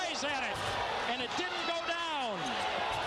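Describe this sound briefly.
Basketball sneakers squeaking on a hardwood gym floor in many short, high-pitched chirps, with a basketball bouncing and thudding, over the chatter of a crowd in the gym.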